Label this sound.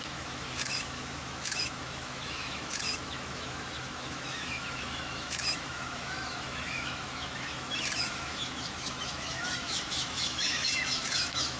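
camera shutter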